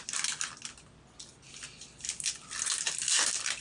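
Foil wrapper of a baseball card pack crinkling and tearing as it is peeled open around the cards, in two spells of rustling, the second longer and louder.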